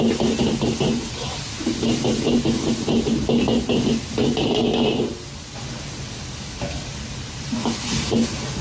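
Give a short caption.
Sliced pork sizzling in a hot oiled wok, with a metal ladle scraping and knocking against the wok in quick runs as the meat is stirred and spread out.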